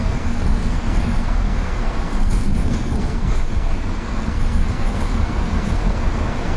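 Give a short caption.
Steady road noise of a vehicle travelling along a wet highway: a deep rumble with tyre noise from the wet road surface, rising and falling slightly.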